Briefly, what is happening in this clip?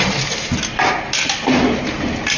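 Automatic sachet dispensing machine running: a continuous run of sharp mechanical clicks and metallic clatter as it cuts sachets off the roll and feeds them onto jars passing on a conveyor, over a steady low hum.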